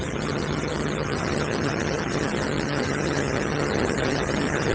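Strong, gusty wind buffeting the microphone: a steady rushing noise, heaviest in the low rumble, that slowly grows louder.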